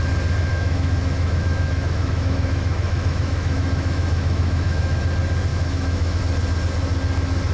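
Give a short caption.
Amtrak Siemens ALC-42 Charger diesel-electric locomotive idling at a stand.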